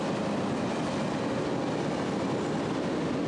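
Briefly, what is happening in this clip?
Conrail diesel locomotives passing at speed with a freight train, engines running and wheels rolling on the rails.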